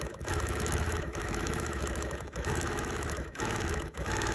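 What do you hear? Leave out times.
Quilting machine running steadily as it stitches through the quilt's layers, with frequent brief dips in level as the stitching is guided around the appliqué pieces.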